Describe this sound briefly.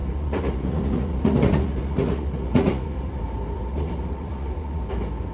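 Hankyu electric train running, heard from inside the passenger car: a steady rumble of wheels on rails with a thin steady whine and scattered rail-joint clacks.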